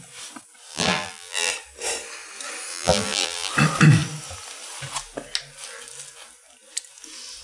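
A few short bursts of stifled laughter in the first half, then scattered light clicks and rubbing as a plastic water bottle is handled and drunk from.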